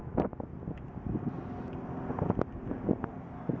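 A steady low engine drone, joining about one and a half seconds in, under wind rumbling on the microphone, with a few short knocks.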